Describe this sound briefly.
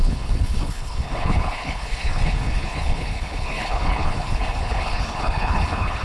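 Steam Railmotor No. 93 working along the line at a distance.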